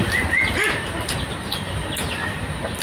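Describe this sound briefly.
Mouth sounds of eating rice and curry by hand, small wet clicks and smacks throughout, over chickens clucking in the background.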